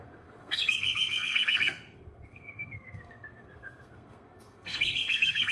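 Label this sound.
cockatoo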